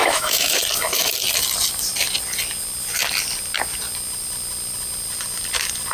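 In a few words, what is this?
plastic parachute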